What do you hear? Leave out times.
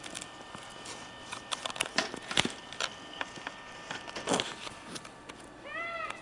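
A run of sharp clicks and knocks.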